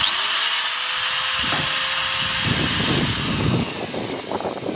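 Electric drill spinning up and boring through a metal jar lid into a wooden block underneath, running steadily for a few seconds and then winding down about three and a half seconds in.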